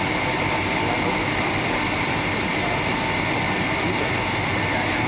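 Cabin noise inside a Boeing 757-200 at taxi: the jet engines' even rush with a steady high whine over it.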